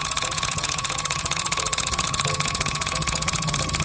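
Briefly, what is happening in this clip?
Miniature single-cylinder diesel water-pump engine running steadily with a fast, even chug and a constant whine above it.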